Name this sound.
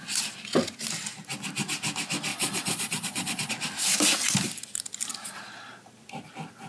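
paper rubbing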